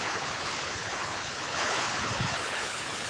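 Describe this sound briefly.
Typhoon-force wind gusting and buffeting the microphone.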